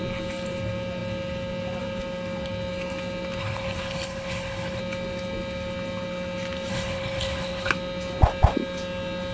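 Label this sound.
mains hum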